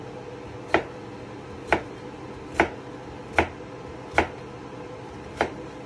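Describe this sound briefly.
Kitchen knife dicing potato on a plastic cutting board.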